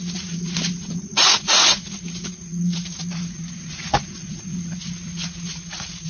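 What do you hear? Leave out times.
Short rough scraping strokes in quick groups of two to five, over a steady high drone of insects.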